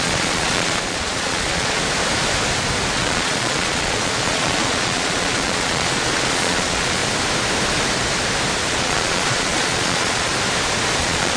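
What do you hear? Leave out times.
Tall waterfall pouring in several streams down a cliff onto rocks: a loud, steady rush of falling water.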